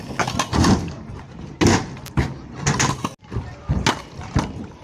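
Freestyle stunt scooter knocking and slapping on ramps and asphalt as it is ridden and landed. There are about five or six sharp knocks, the loudest about two seconds in.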